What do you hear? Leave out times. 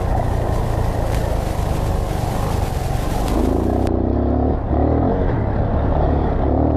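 Four-stroke dirt bike engine running under a varying throttle, its revs rising and falling over a bumpy sand trail, with wind noise on the microphone.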